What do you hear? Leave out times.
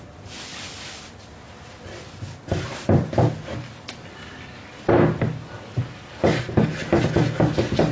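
Hands knead soft yeast dough in a wooden bowl, squishing it and knocking it against the wood.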